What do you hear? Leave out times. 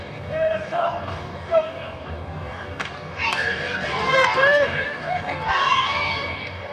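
High-pitched shouted calls from softball players echoing in an indoor sports hall, over a steady background hum. A few sharp smacks.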